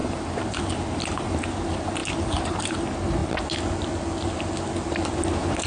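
A person chewing a mouthful of egg toast close to the microphone: irregular crisp, wet mouth clicks over a steady low hum.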